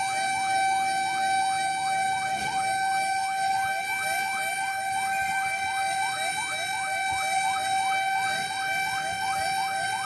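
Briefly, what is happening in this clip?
Fire truck siren sounding continuously in a fast yelp.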